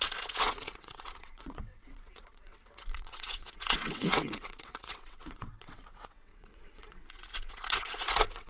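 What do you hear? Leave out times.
Foil trading-card pack wrappers being torn open and crinkled by hand, in about five separate bursts of rustling.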